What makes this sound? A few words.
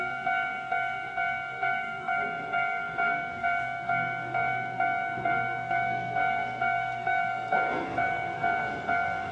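crossing bell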